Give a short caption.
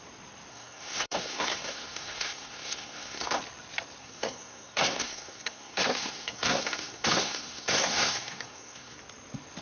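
Cut bamboo stalks and their leaves rustling and crackling as they are dragged through undergrowth.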